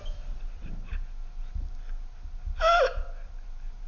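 Men laughing almost silently, with breathy gasps, and one short high falling squeak of a wheezing laugh about three seconds in.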